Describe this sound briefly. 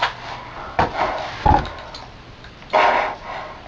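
A person breathing hard in short, noisy breaths close to the microphone, with a few sharp knocks.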